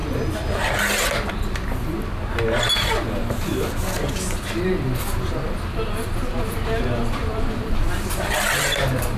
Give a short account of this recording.
manuell bedienter papierschneider im digitaldruck geschäft, soundmap nrw - social ambiences - sound in public spaces - in & outdoor nearfield recordings